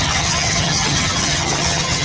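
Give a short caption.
Diesel engine of a two-wheel walking tractor running steadily with an even chugging, pulling a potato digger through the soil.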